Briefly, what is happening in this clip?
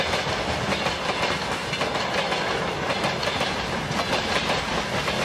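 Freight train wagons rolling past close by, a steady loud rumble and rattle of steel wheels on the rails with a clickety-clack over the rail joints.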